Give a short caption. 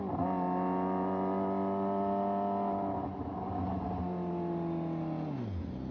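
Kawasaki ZX-25R's 250 cc inline-four through a Leo Vince GP Corsa Evo short full-system exhaust, very loud while riding: the revs fall and climb again and again, jumping at each gear change with a sharp crack.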